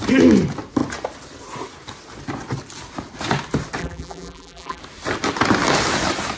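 Cardboard shipping box and paper being handled and pulled open: scattered clicks and rustles, then dense rustling and crinkling for the last second and a half or so. A brief pitched whine that bends up and down comes about half a second in.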